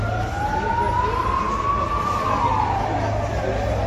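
Emergency vehicle sirens wailing slowly up and down in pitch, a second, higher siren overlapping the first during the opening second; a steady low hum runs beneath.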